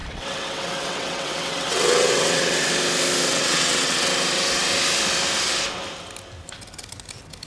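A block of wood pressed against a spinning power sanding disc, giving a loud, steady grinding hiss over the motor's hum for about four seconds before it stops. Near the end come a few small sharp clicks of scissors cutting paper.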